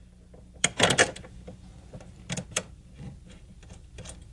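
Scattered small metal clicks and clinks as a steel bracket and its bolt are handled and fitted against a strut, with the loudest cluster of knocks about a second in.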